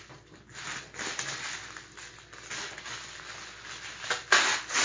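Paper and plastic wrapping crinkling and tearing as it is pulled open by hand, in irregular rustles, with a louder burst near the end.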